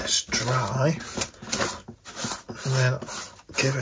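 A man's voice speaking in short stretches, the words unclear, with brief pauses between them.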